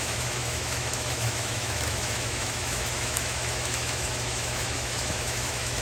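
Steady rain falling, drops pattering on the water of an above-ground pool, over a low steady rumble.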